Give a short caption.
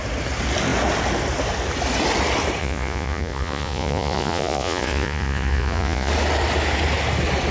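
Small waves washing onto a sandy beach.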